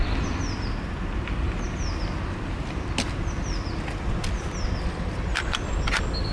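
Outdoor woodland sound: birds chirping in short falling calls every second or so over a steady low rumble of wind. A few sharp clicks come as a handgun is handled, the loudest three close together about five seconds in.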